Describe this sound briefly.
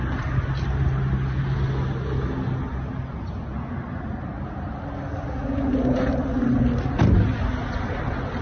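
Doors of a 2009 Toyota Highlander being shut.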